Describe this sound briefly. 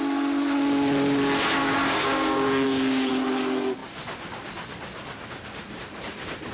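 Union Pacific Big Boy No. 4014 steam locomotive approaching and passing, its steam whistle sounding a loud chord over the hiss of steam and the rumble of the train.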